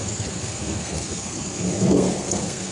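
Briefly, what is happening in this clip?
Thunderstorm: steady rain with rolling thunder.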